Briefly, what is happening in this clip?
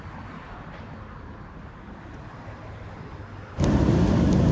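Street traffic noise from a city pavement.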